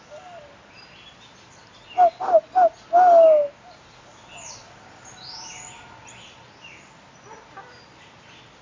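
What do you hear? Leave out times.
Small birds chirping in quick high notes throughout, over a dove cooing: a few soft low notes here and there.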